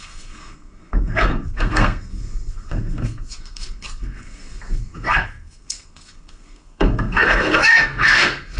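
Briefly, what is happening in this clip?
Handling noise as a telescope mount counterweight is picked up and fitted onto the steel counterweight shaft.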